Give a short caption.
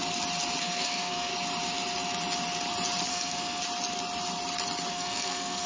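Shark vacuum cleaner running with its upholstery tool, a steady motor whine over rushing suction. Small debris (glitter, sequins, beads) rattles and clicks up the nozzle throughout.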